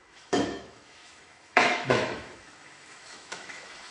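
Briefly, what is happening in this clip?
Kitchenware clatter.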